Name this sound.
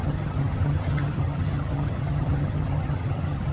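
machine hum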